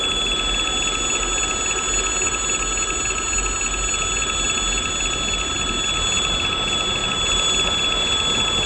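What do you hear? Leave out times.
Level-crossing warning bell ringing continuously, a steady ring at a few fixed pitches.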